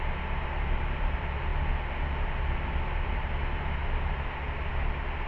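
Steady in-flight cockpit noise of an Ikarus C42B microlight: the low drone of its engine and propeller under a constant rush of airflow hiss.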